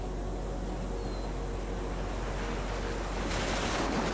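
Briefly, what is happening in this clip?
Surf washing on a beach.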